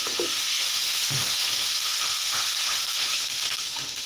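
Ghee sizzling on a hot iron tawa around a jowar roti: a loud, steady frying hiss with a soft knock or two, cutting off suddenly at the end.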